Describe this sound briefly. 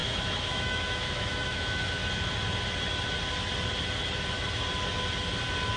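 Demolition excavator with a hydraulic shear attachment running: a steady, loud diesel and hydraulic drone with a few high steady tones over it, without clear impacts.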